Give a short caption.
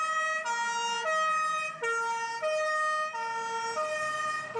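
Compressed-air two-tone Martinshorn on a German fire engine, alternating steadily between a low and a high note.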